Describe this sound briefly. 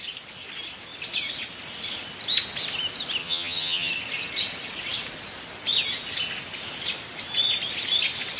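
Birds chirping.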